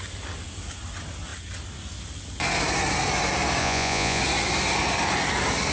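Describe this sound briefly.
High-pressure water jet from a car-wash lance spraying a car's wheel and bodywork.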